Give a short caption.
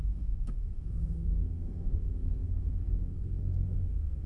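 Car driving on a wet road, heard from inside the cabin: a steady low rumble of engine and tyres, with the engine note rising and falling several times.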